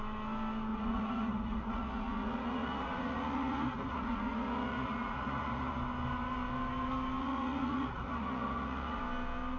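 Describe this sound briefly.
Rally car engine running hard, heard from inside the cabin.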